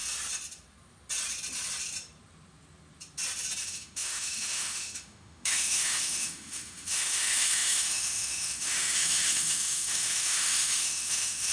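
Vaper refillable non-aerosol spray can, hand-pressurised through its Schrader valve, spraying brake cleaner onto a concrete floor: a hiss in a few short bursts, then one long spray from about five and a half seconds in.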